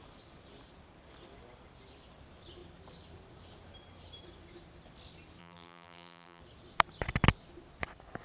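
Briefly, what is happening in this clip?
Birds chirping with many short, repeated calls over a faint outdoor background.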